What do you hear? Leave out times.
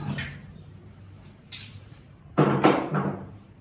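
Metal hand tools set down one at a time on a wooden workbench: a series of separate knocks and clatters.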